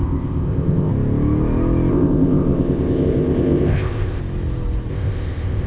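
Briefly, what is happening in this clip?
BMW M5's twin-turbo V8 heard from inside the cabin, pulling up through the revs in several rising runs. Each run is cut off by a sudden drop at a gear change, with the revs sinking in between as the car slows for the corners.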